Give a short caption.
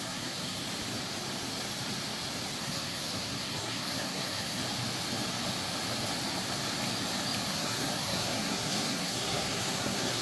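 Small waterfall spilling over rocks into a pool: a steady rush of water that grows louder as it gets nearer.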